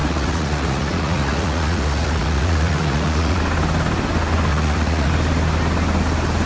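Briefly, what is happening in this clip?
Navy MH-60S Seahawk helicopters running on the flight line, their twin turboshaft engines and rotors making a steady low drone.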